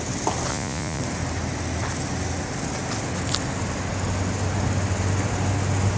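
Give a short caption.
Street traffic noise.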